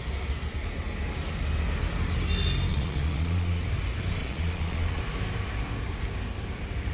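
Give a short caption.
Steady low rumble of road traffic.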